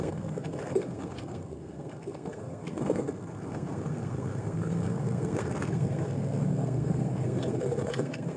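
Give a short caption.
Driving noise heard from inside a moving vehicle: a steady low engine hum with tyre and road noise.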